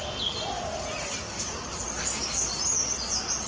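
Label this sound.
bird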